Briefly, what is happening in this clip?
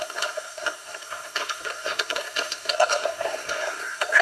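A precision screwdriver driving small screws into the plastic body of an Instax Wide 300 camera: a run of fine, irregular clicks and scratches of the bit turning in the screw heads.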